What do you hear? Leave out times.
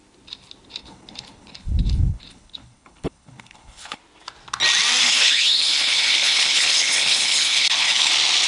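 Scattered handling clicks and knocks, with one low thump.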